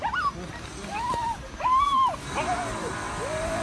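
A puppy whimpering in a run of about five short, high, arching cries, the loudest about two seconds in and the later ones lower and weaker. They are the distress cries of a puppy stuck in a hole in a garden wall.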